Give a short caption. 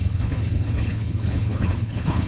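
CSX freight train's tank cars and open-top hopper cars rolling past with a steady low rumble. Their steel wheels clack rapidly over the diamond crossing with the Norfolk Southern line, and there is a faint thin ring from wheel on rail.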